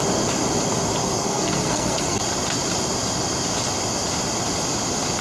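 A steady chorus of field insects, crickets among them, chirring without a break, with a few faint clicks.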